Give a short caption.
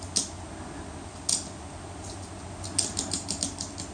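Rainbow lorikeet's claws tapping and clicking on a hard laminate floor as it walks and hops.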